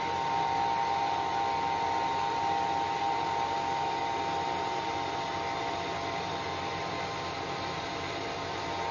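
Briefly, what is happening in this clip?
Bridgeport vertical milling machine running an end mill along the edge of a cast square, a steady whine with a constant hiss of cutting.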